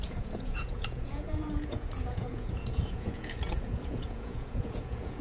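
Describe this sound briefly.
Scattered clinks and knocks of a spoon and plates during a meal, irregular and sharp, over a steady low hum.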